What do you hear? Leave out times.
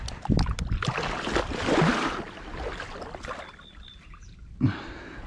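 A large wels catfish thrashing at the surface beside a float tube, churning the water in repeated bursts of splashing with quieter spells between.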